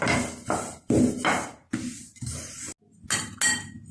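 A thin wooden rolling pin is rolled back and forth over soft dough on a silicone mat, about six rubbing strokes roughly half a second apart. Near the end come two sharp clinks of a metal spoon against a ceramic plate, and the second one rings briefly.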